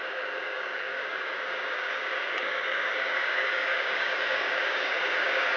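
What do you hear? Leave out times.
JR Hokkaido FURICO tilting diesel limited express passing close by, its running noise of engines and wheels on rail growing steadily louder as the cars go past.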